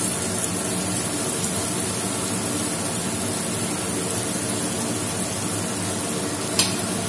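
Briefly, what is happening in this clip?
Breadcrumb-coated beetroot cutlets deep-frying in hot oil, the oil sizzling steadily, over a low steady hum.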